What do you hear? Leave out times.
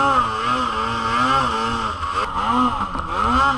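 Arctic Cat M8000 snowmobile's 800cc two-stroke twin engine revved up and down again and again while riding in deep snow, each blip of the throttle a quick rise and fall in pitch.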